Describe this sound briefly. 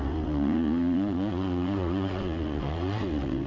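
Off-road dirt bike engine revving up and down without a break as it is ridden hard through a trail, with scattered knocks and clatter from the bike over rough ground.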